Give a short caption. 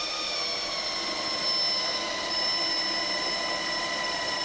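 Power drill boring a hole through the mower's steel frame. After a short blip.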